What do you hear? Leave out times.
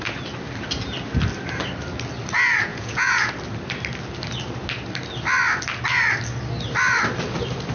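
House crows cawing.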